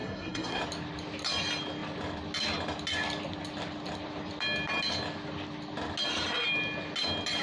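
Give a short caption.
Metal spatula stirring chana dal and potato curry in a metal kadai: frequent clinks and scrapes against the pan, some ringing briefly. A steady low hum runs underneath.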